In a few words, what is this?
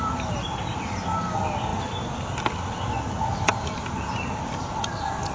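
birds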